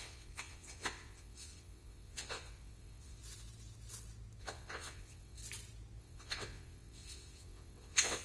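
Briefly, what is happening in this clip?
Slime being pushed out of a plastic palette tray and worked onto foam beads in a glass dish.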